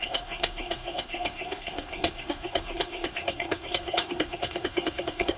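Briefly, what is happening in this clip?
Very old vertical steam toy engine with a brass boiler running under steam, its rapid regular exhaust beats and rattle quickening until they blur into a continuous fast run.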